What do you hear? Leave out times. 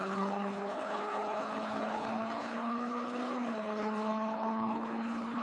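Renault Clio RS III hill-climb race car's 2.0-litre four-cylinder engine running hard at high revs and climbing in pitch under acceleration.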